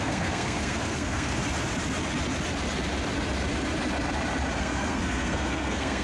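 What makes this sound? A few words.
freight train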